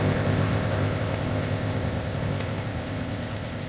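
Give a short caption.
Walk-behind gas lawn mower running steadily while cutting grass.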